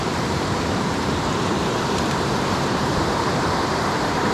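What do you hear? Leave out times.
Steady rush of a small mountain creek's flowing water, an even unbroken noise with no separate events.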